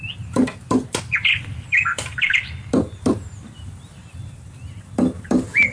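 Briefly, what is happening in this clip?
A bird chirping in short repeated notes.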